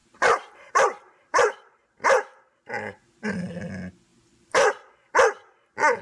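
Newfoundland dog barking, about seven loud single barks at uneven intervals, with a softer bark and a short, rough, lower grumble in the middle.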